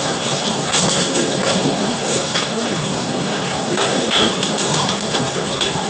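Metal spatula clicking and scraping against a steel teppan griddle in a few irregular sharp strikes, over a steady sizzle of okonomiyaki frying on the hot plate.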